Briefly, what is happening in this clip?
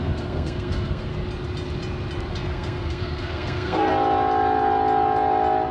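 Norfolk Southern diesel freight locomotive running with a steady engine drone while its multi-chime air horn sounds two long blasts and a short one, the opening of the grade-crossing signal.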